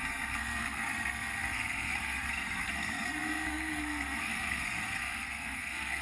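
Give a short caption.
Steady, loud wind noise of wingsuit freefall: the rushing air buffets a helmet-mounted camera's microphone, with a gusty low rumble underneath.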